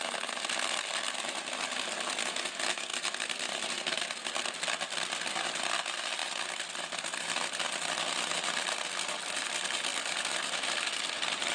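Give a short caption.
Two drag-racing funny cars' supercharged V8 engines running steadily at idle, loud and continuous.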